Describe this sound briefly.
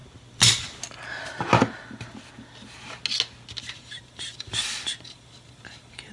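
Wooden craft sticks being cut with scissors: several sharp snaps as the blades crack through the wood.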